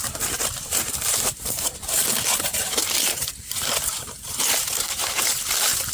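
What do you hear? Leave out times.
Aluminium foil crinkling and crackling as a tinfoil packet of campfire-cooked fish is peeled open by hand, in irregular bursts of crackles throughout.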